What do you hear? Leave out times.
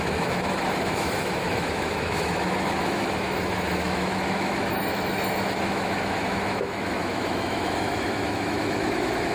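Praga V3S trial truck's engine working under load as the truck crawls over sand mounds.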